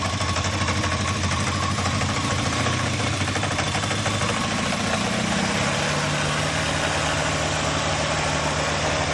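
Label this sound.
motorcycle engine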